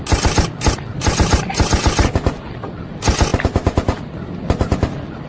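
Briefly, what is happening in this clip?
Cat chattering in several bursts of rapid clicking with short pauses between them: the excited chatter a cat makes while watching prey through a window.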